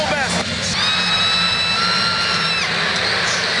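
Basketball arena crowd noise under the television commentary, with a steady, high, held tone starting about a second in and lasting close to two seconds before fading.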